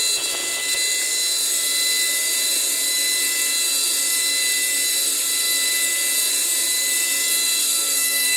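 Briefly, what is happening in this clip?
Small narrow-belt bench sander running steadily with a motor whine while a small workpiece is held against the belt.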